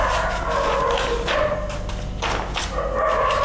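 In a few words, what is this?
animal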